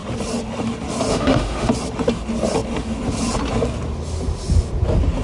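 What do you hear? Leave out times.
Sewer inspection camera's push cable being pulled back out of the line and fed onto its reel: a steady rubbing rumble with a faint hum and frequent sharp clicks and knocks.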